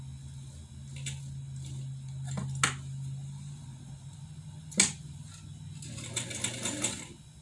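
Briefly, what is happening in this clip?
1957 Atlas straight-stitch sewing machine running under its electric motor in several bursts, the needle clattering rapidly, with stops in between and a few sharp clicks. In the later part, quieter knocks and rustling as the fabric is handled.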